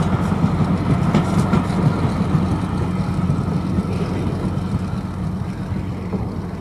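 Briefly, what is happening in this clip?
Class 52 Western diesel-hydraulic locomotive D1015 'Western Champion', its twin Maybach diesel engines running under load as it hauls a train of coaches past.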